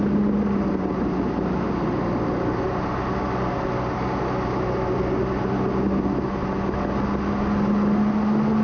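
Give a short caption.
Cat D5K dozer's four-cylinder C4.4 diesel engine running steadily under load while pushing dirt with the blade.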